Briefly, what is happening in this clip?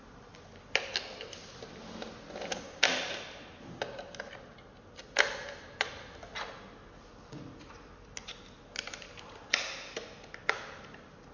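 Batteries and the plastic battery cover of a face coin bank being fitted: irregular sharp plastic clicks and knocks with some rubbing and scraping between them.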